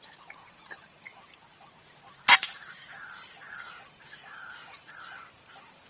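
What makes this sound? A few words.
air rifle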